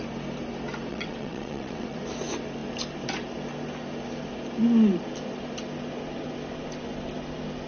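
Eating sounds: a person chewing, with a metal spoon and metal chopsticks clicking and scraping against a sauce bowl and a plastic food tray. A short voiced 'mm' about four and a half seconds in is the loudest sound.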